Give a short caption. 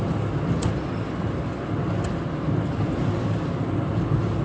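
Steady engine and road noise inside a Ford Fiesta's cabin while driving.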